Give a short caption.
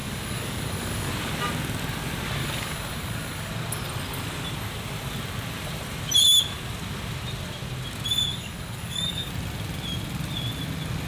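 Motorcycle and scooter traffic crawling through a narrow lane: a steady low engine rumble.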